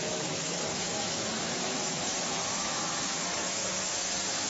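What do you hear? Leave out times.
Stock car engines racing around a dirt oval, a loud, steady roar of several cars at speed.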